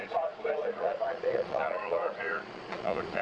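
A man talking over a steady low background hum.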